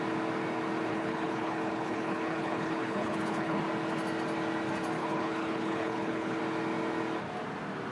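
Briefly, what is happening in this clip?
1998 Dodge Ram's 5.2-litre (318) V8 held flat out near 5,000 rpm at about 120 mph, a steady engine drone over wind and road noise heard from inside the cab.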